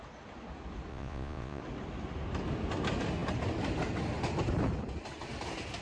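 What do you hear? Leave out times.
R188 subway train running at speed, its wheels clicking rhythmically over the rail joints.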